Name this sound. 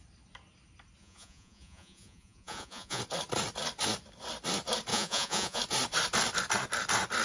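woodworking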